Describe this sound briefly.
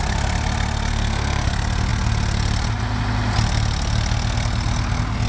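Diesel engine of a JCB backhoe loader running steadily with a low drone while it pushes and levels soil with its front loader bucket.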